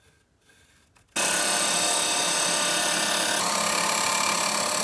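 A Delta belt/disc sander's 6-inch disc sanding the end of a small wooden spline, a steady rushing grind that starts abruptly about a second in.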